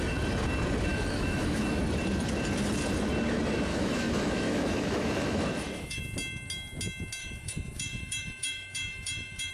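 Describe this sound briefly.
Railroad grade crossing warning bells ringing over the steady rumble of a passing freight train.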